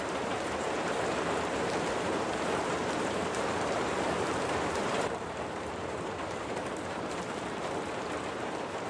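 Steady rain falling, an even hiss with no distinct drops or thunder; a little over halfway through it shifts to a slightly quieter, softer rain.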